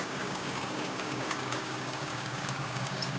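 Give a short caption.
Model railway train of freight wagons rolling along the track: a steady low hum with scattered light clicks of the wheels over the rail joints.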